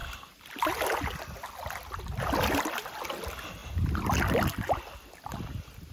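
Water sloshing and lapping close to the microphone, rising and falling in uneven swells, with a low rumble underneath.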